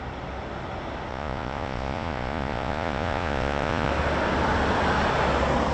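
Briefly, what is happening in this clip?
A car drives along a street and passes close by.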